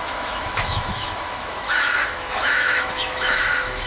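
Eurasian magpie calling: three harsh, rasping chatter notes about two-thirds of a second apart, beginning about two seconds in.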